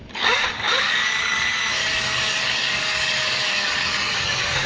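Battery-powered hand drill boring a hole through a metal wiring terminal lug. It starts about half a second in, stutters briefly, then runs at a steady speed with a constant whine.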